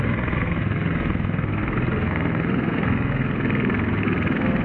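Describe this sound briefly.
Bell Boeing V-22 Osprey tiltrotor running on the runway: a steady drone of its turboshaft engines and proprotors, with a low, even throb under it.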